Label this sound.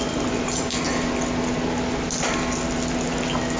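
rooster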